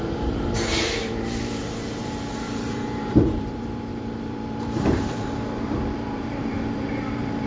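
R46 subway train standing at the platform with its equipment humming steadily; a short burst of air hiss about half a second in, then a loud thud and a softer one a couple of seconds later as the doors slide open.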